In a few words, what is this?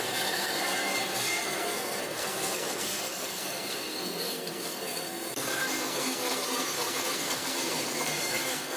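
power tool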